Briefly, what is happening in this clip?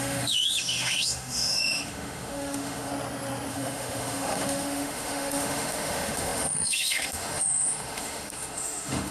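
Caterpillar 299D3 compact track loader's 98 hp diesel engine running with a steady drone as the machine drives and turns on gravel, with several short high squeals and a few sharp clunks along the way.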